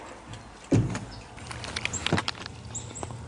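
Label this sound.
birds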